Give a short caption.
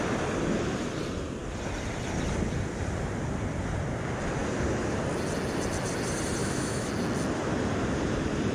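Surf breaking and washing up a sand beach, with wind buffeting the microphone.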